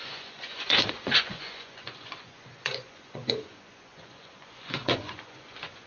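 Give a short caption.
Scattered sharp clicks and knocks of plastic as the Packard Bell EasyNote TJ75 laptop's stripped top case is handled on the table.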